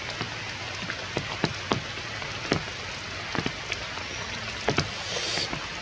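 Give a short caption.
Steady rain, with single heavier drops striking at irregular moments, sometimes several in quick succession.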